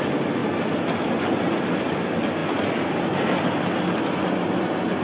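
A field of NASCAR Camping World Truck Series race trucks, V8 engines running together at pace-lap speed before the green flag, a steady dense rumble.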